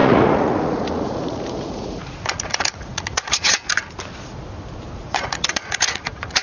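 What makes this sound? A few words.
shotgun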